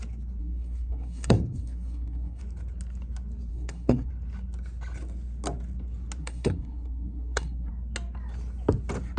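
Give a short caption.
Torque wrench ratcheting on the vacuum pump bolts of a Ford 2.0 EcoBoost: irregular metallic clicks and ticks, a handful of them sharper than the rest, over a low steady hum.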